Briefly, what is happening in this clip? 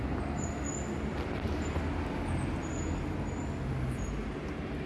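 Steady road traffic rumble.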